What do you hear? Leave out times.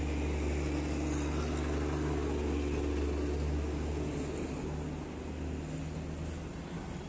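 Mercedes-Benz OH 1626 coach's six-cylinder diesel engine pulling away from a standstill.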